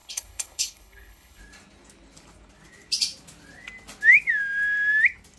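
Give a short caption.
Alexandrine parakeet whistling and chattering.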